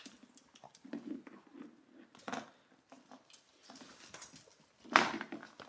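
Boston terrier puppies' claws clicking and pattering on a tile floor as they play with toys, with one louder scuffle about five seconds in.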